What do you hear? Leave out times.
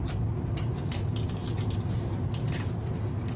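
Close-up eating sounds: a string of short wet smacks, clicks and crisp crackles from chewing, fingers working rice and a fresh lettuce leaf being torn and folded by hand. A steady low hum runs underneath.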